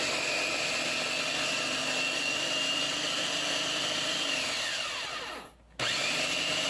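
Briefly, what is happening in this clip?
Homeelec electric food chopper running, its blade mincing onion, garlic, peppers and parsley.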